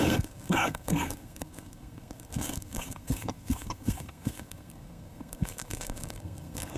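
A man weeping quietly into his hand: a heavy breath, then two sharp catches of breath about half a second in, followed by sniffles and small wet mouth clicks, and a long shaky breath near the end.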